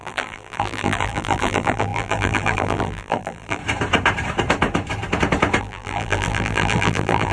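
Draw knife shaving the edge of a thick wooden mantel beam, scraping off stock in several long strokes with short pauses between them.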